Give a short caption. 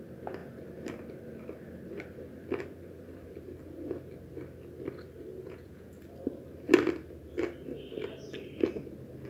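Crunchy coated peanuts (Japanese-style peanuts) being bitten and chewed.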